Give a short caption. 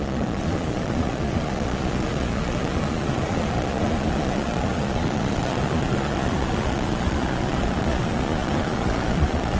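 Fast-flowing creek in high water rushing over rocks and down small cascades: a steady, full rush of white water.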